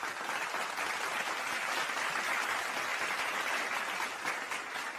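A crowd applauding, a steady patter of many hands clapping that tails off near the end.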